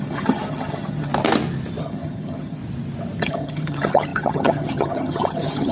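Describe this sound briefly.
Muddy water sloshing and dripping as a plastic toy is swished and rinsed by hand in a plastic tub.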